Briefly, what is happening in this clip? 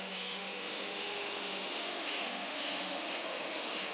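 Sonalika 750 tractor's diesel engine running flat out under heavy load, a loud steady drone, as it drags harrows with its rear wheels spinning in loose sand.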